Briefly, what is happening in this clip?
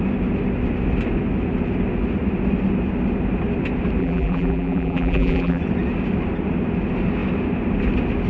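Toyota Land Cruiser 70 heard from inside the cab while cruising at a steady speed: a steady engine drone mixed with road and tyre noise.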